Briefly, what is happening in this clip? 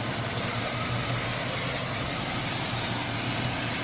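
1972 Chevrolet donk's engine idling steadily with a low, even hum.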